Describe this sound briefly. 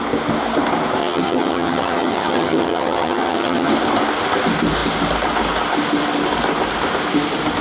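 Model train passing close by, a class 110 electric locomotive hauling couchette, dining and sleeping cars and car transporters: a steady rattle of wheels on the track with many quick clicks over the rail joints.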